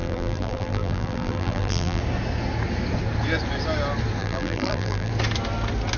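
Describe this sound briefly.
Steady low rumble of road traffic.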